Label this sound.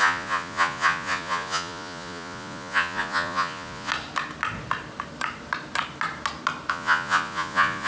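spoon and bowl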